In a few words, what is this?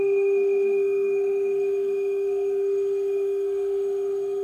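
tuning fork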